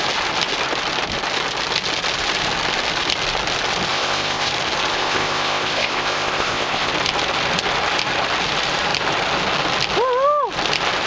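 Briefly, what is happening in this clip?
Heavy rain pelting a car's roof and windshield, heard from inside the cabin as a steady, loud hiss.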